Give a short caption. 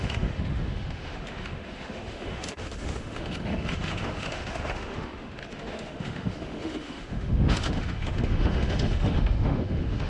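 Wind buffeting the microphone of a mountain bike's on-board camera while riding fast downhill, over the rumble of tyres on a gravel trail and scattered knocks and rattles from the bike hitting bumps.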